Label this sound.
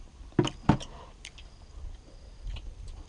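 knock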